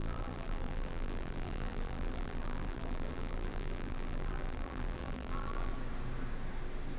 Yuanlin Station, 彰化縣 - At the station platform
At the station platform